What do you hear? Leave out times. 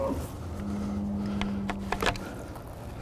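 Cattle bellowing.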